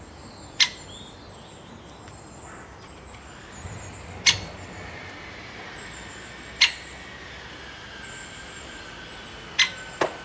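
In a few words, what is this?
woodpecker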